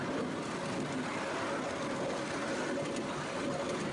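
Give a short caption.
Miniature railway train running along its track, heard from on board.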